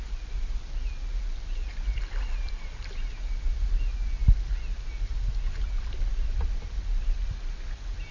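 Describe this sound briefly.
Canoe on a calm river.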